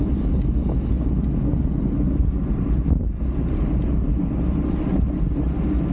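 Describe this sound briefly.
Steady wind rush on the microphone of a 360 camera carried on a racing bicycle at race speed, mixed with road noise. It is a dense, unbroken noise, heaviest in the low end.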